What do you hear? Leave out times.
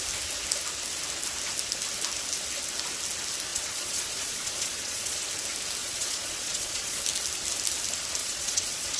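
Thunderstorm rain falling steadily, a dense, even hiss made up of many small drop hits, with no big changes in level.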